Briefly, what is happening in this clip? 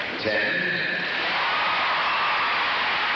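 Arena public-address announcer reading out the judges' marks.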